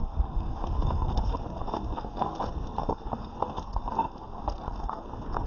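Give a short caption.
Mountain bike riding fast down a dirt singletrack: wind buffeting the microphone, tyres rumbling over dirt and stones, and the bike rattling with many sharp knocks over bumps.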